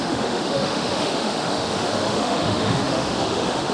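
Rough sea surf and wind on the seafront, a steady wash of noise that swells slightly midway.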